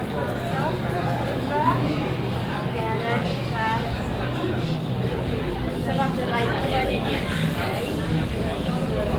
Soundscapes > Urban
Cardiff - Church St, Outside The Market
cardiff, city, citycentre, fieldrecording